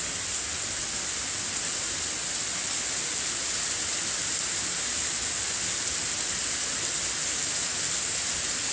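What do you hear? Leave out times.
Steady rain hissing during a thunderstorm.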